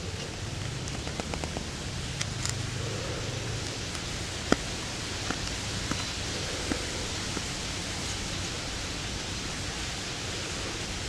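Small knife blade cutting and scraping into a wooden bow-drill fireboard to carve the notch: a few light clicks and scrapes, the sharpest about five seconds in, over a steady hiss.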